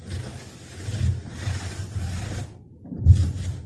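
A cloth being rubbed back and forth over wooden floorboards in a series of wiping strokes, with a short pause and then a louder stroke about three seconds in.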